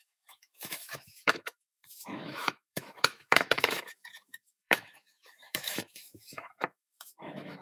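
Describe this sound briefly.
Red cardstock being folded by hand along its score lines, rustling and crackling in irregular bursts.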